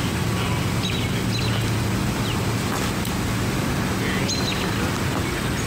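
Outdoor ambience: a steady low hum with a few short, scattered bird chirps and the odd faint click.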